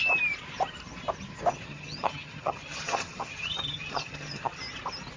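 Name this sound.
chicken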